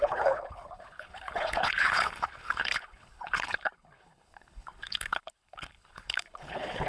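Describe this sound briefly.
Water gurgling and sloshing around a submerged GoPro's waterproof housing, heard muffled through the case, with irregular splashes and sharp knocks.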